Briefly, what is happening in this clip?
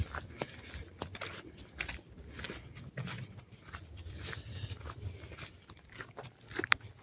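Footsteps crunching on a dry dirt forest path at a walking pace.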